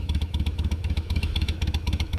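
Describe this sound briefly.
Harley-Davidson Ultra Limited's Milwaukee-Eight 114 V-twin running steadily with a deep, even pulse.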